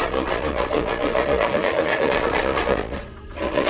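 Loud, rough scraping noise, like sawing or rasping. It breaks off briefly about three seconds in, then resumes.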